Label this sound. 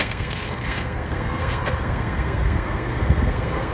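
car noise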